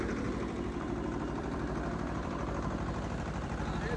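Tractor diesel engine running steadily at close range, hitched to a potato planter during sowing; a constant low hum with no change in pace.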